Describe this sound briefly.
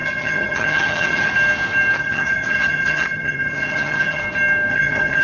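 CN double-stack intermodal freight train rolling through a level crossing: a steady rumble of cars and wheels on the rails.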